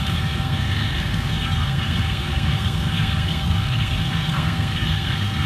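Steady low drone of commercial kitchen machinery, such as ventilation fans, with a faint steady high tone running through it.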